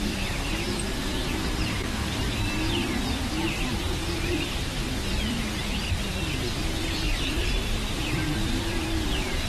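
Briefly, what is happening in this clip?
Dawn chorus of many birds: overlapping short high chirps and calls, with lower rising-and-falling calls repeating beneath, over a steady background hiss.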